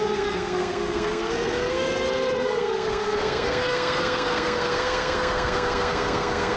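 Mini hexacopter's brushless motors and propellers whining in flight, heard through the onboard camera's microphone. The pitch wavers with throttle, climbs about three and a half seconds in and eases near the end, over wind noise that swells while the pitch is higher.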